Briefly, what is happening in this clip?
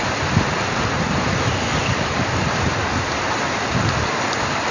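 Heavy tropical downpour in a squall, an even, continuous rush of rain, with gusts of strong wind making uneven low rumbles.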